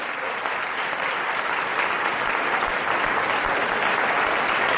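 Audience applauding a finished dance routine, a steady patter of clapping that grows a little louder.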